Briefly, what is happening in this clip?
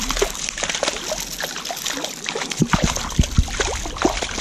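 Shallow stream water trickling and sloshing, with scattered small knocks.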